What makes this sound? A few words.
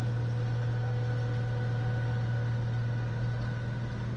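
bulldozer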